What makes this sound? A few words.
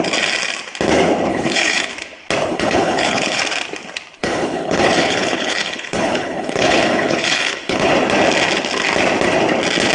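fireworks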